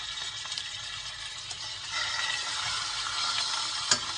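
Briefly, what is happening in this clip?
Beef steak searing in olive oil in a stainless steel frying pan.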